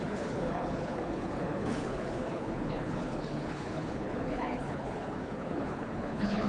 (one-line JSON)
{"title": "Juan Nepomuceno, Villa del Juncal, León, Gto., Mexico - Caminando por el interior del centro comercial Plaza Mkdito.", "date": "2021-11-01 14:06:00", "description": "Walking inside the Plaza Mkdito shopping center.\nThere are several shops of all kinds and places to eat.\nI made this recording on November 1st, 2021, at 2:06 p.m.\nI used a Tascam DR-05X with its built-in microphones.\nOriginal Recording:\nType: Stereo\nCaminando por el interior del centro comercial Plaza Mkdito.\nHay varias tiendas de todo tipo y lugares para comer.\nEsta grabación la hice el 1 de noviembre de 2021 a las 14:06 horas.\nUsé un Tascam DR-05X con sus micrófonos incorporados.", "latitude": "21.15", "longitude": "-101.69", "altitude": "1822", "timezone": "America/Mexico_City"}